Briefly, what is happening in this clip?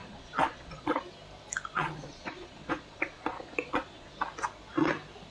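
Close-up crunching and chewing of mouthfuls of shaved ice dusted with matcha powder.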